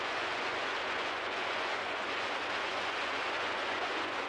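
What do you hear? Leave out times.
Steady rush of water from a river waterfall: a dense, even noise that goes on without a break.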